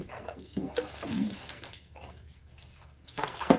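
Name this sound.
crackers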